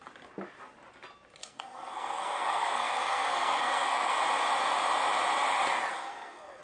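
Handheld heat gun blowing hot air onto heat-shrink tubing over a soldered wire joint. The steady blowing starts about one and a half seconds in, holds for roughly four seconds and winds down near the end, with a few short clicks before and after it.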